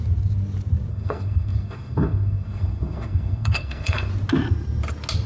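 Compression tester being fitted by hand: scattered small metallic clicks and taps as the hose adapter is screwed into the spark plug hole and the gauge coupled on, over a low steady hum.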